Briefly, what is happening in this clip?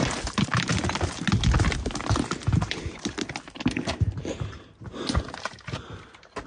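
Hiking footsteps scrambling up a steep rocky trail: boots crunching and scraping on loose rock, with many sharp clicks and knocks.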